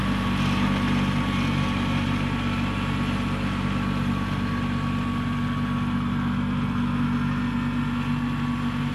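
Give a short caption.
Kubota B2301 compact tractor's three-cylinder diesel engine running steadily while it drags a box blade over loose dirt.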